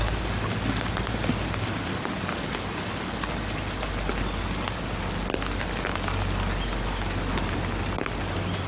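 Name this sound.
animal call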